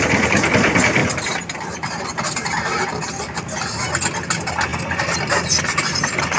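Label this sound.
excavator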